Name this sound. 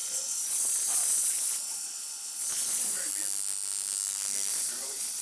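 tattoo machine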